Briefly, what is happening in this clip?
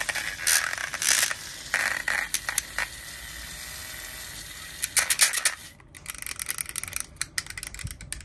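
Small battery-powered hobby paint mixer running in a small glass jar of paint, its spinning metal shaft rattling and scraping against the glass, with sharper clatters now and then.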